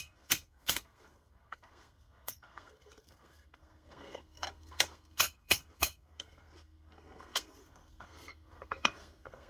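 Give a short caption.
Hand hammer striking a steel leaf spring on an anvil.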